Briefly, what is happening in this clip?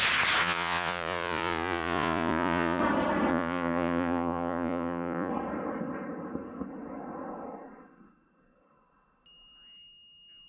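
A high-power rocket motor firing at liftoff some distance away.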